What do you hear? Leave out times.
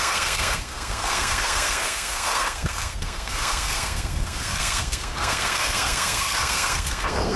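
Wind buffeting the camera microphone.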